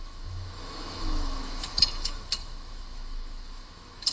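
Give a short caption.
Hand ratchet wrench turning a bolt on a car's front suspension.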